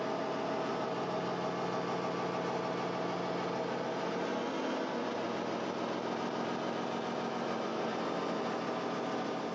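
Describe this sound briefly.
Radio-controlled wheel loader running: a steady engine-like drone mixed with motor whine, its pitch shifting now and then with short rising and falling glides.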